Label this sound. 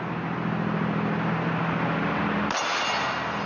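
pistol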